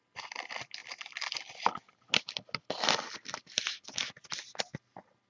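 Trading cards being flipped through by hand, card stock sliding and scraping against card stock in a faint run of quick rustles that stops about five seconds in.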